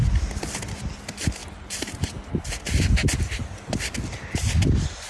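Footsteps crunching on snow over sand at a walking pace, with wind buffeting the phone's microphone in low gusts.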